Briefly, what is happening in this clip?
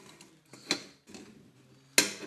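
Irregular metallic clicks and light knocks as a nut is worked onto a bolt by hand at the central hub of a metal chandelier frame.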